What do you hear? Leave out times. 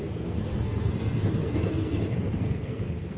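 Passenger train pulling out of a station.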